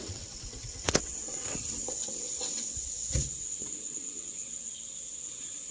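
Handling noise of a land hermit crab and its shell on a wooden tabletop: a few sharp clicks, then a dull knock a little before the middle as it is picked up by hand. A steady high-pitched whine sets in about one and a half seconds in and carries on.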